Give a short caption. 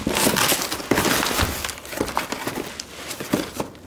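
A hen gives about four short calls.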